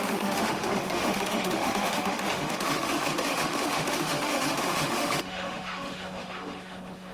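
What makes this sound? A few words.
egg beater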